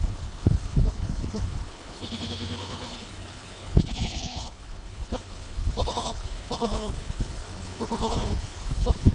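Chamois-coloured Alpine goats bleating about five times, each call quavering and lasting under a second. There are low thumps and rustling near the start.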